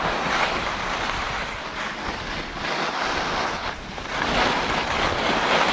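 Skis hissing and scraping over packed snow on a downhill run, with wind rushing over the microphone. The hiss rises and falls several times.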